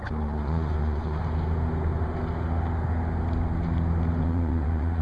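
An engine running steadily with a low, even hum, which starts just after a click a fraction of a second in.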